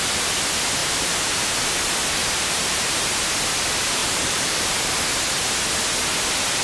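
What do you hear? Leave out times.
Loud, steady static hiss like white noise, unchanging throughout and covering all pitches; it takes the place of the soundtrack, a sign of a corrupted or broken audio track rather than anything in the room.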